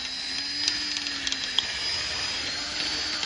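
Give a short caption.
Drill spinning a wire brush down the injector-cup bore of a Caterpillar C15 cylinder head: a steady motor whine with scattered scraping ticks. The brush is scouring old retaining compound and debris off the cup seat before a new cup is fitted.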